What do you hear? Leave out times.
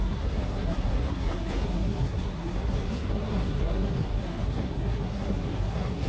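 ICF passenger coach running over rail joints and crossover points, heard from its open doorway: a steady low rumble of wheels on track broken by frequent irregular sharp clicks and clatters as the wheels cross the points, with a faint steady high whine.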